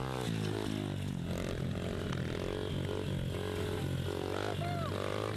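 Small pit bike engine revving up and down in quick surges while the bike is held in a wheelie.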